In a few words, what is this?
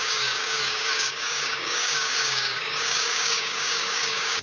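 angle grinder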